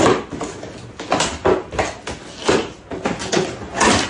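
Sealed cardboard box being torn open by hand, its tape ripped and its flaps pulled back: a run of about five short tearing and rustling scrapes, the loudest just after the start, at about two and a half seconds and at four seconds.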